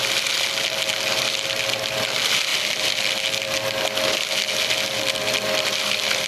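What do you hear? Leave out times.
Upright bagless vacuum cleaner running on carpet with a steady motor whine, and constant crackling and rattling as confetti bits are sucked up through the head into the bin.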